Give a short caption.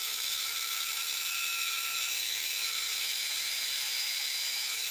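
Brushed 7.5-amp motor of a 4-1/2-inch angle grinder running under load as its cutoff wheel cuts, a harsh high-pitched grinding over the motor's whine. The whine's pitch sags and wavers as the wheel bites.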